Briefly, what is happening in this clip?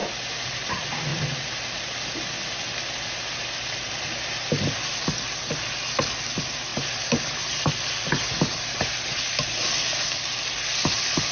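Beef liver frying with diced onion and red bell pepper, sizzling steadily, while a wooden spoon stirs it. The spoon knocks and scrapes against the nonstick pan at irregular moments.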